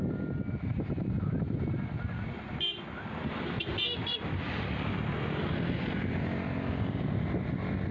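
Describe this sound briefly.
A motor vehicle engine running steadily close by.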